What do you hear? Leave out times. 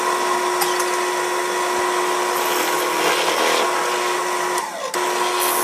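Drill press boring into a walnut log with a large Forstner-type bit: a steady motor whine with the rasp of the bit cutting wood.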